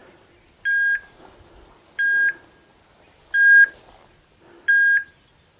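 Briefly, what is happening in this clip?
A hunting dog's beeper collar in point mode: eight short, identical high beeps, the first couple close together.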